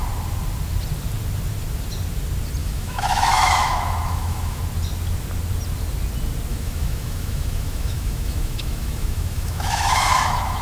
We kept our distance as we followed the cranes to the other side of the field. It was great to hear how the surrounding trees created a natural auditorium sound for this sandhill crane's call.
WLD, Grass Lake Sanctuary, phonography, field recording, birds, sandhill crane, Tom Mansell